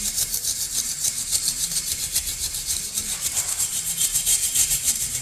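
Angle grinder dressing down a fresh weld on a steel machine part: a steady grinding hiss with a fast, even flutter.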